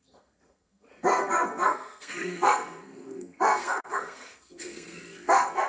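Recorded dog barking played through an Amazon Alexa smart speaker: a series of barks starting about half a second in, in answer to "what does a dog sound like?"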